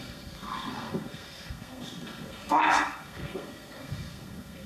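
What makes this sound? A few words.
vocal call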